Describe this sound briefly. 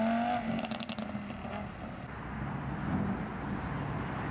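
Several cars accelerating hard one after another, their engines revving in repeated rising sweeps.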